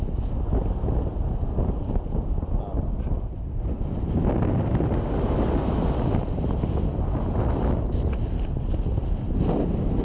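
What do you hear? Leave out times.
Wind buffeting an action camera's microphone as a tandem paraglider flies.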